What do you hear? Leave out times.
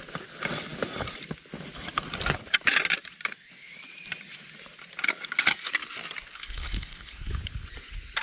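Gear being handled by gloved hands: rustling of fabric and backpack straps with irregular clicks and knocks as a tool is pulled from a leather sheath.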